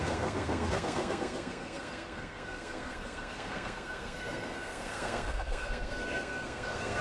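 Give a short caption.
A train rolling past at close range, its wheels clicking over the rails, with a steady high whine over the rumble.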